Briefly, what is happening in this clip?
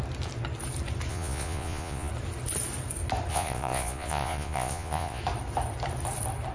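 A kitten's paws and a plush toy scuffling and tapping on a rug and wooden floor during rough play, a scatter of light taps and patter.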